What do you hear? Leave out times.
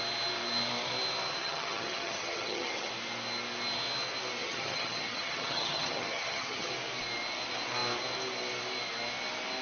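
Cordless stick vacuum with a powered floor head running steadily, with a high motor whine, as it is pushed over a rug and bare floor sucking up spilled cat litter. A few sharp clicks come through as litter grains are pulled up the wand, heard close up from a mic wrapped around the wand.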